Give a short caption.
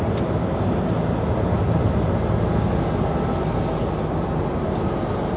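Heavy truck's diesel engine running steadily under way, with tyre and road noise, heard from inside the cab.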